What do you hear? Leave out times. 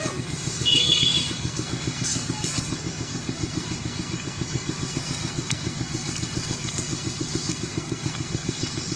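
A small engine running steadily, with a fast, even low throb.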